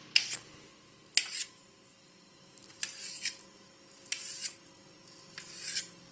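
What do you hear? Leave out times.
Kitchen knife slicing through a soft block of fresh paneer, its blade clicking and scraping on a stainless steel plate in several short, sharp strokes at irregular intervals.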